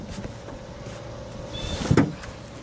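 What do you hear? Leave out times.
Scattered hollow knocks and thumps, about half a dozen at uneven intervals, of someone stepping and bumping about in a small boat, over a faint steady hum.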